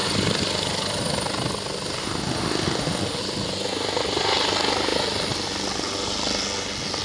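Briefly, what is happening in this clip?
Helicopter's rotor and turbine running as it flies low close by, with a steady high whine over the rotor sound.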